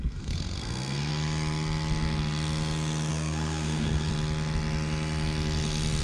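A motor spins up about half a second in, runs at one steady pitch for about five seconds, then winds down near the end.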